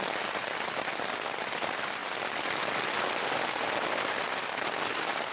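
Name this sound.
rain on tent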